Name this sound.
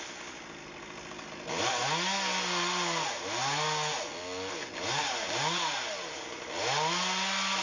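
chainsaw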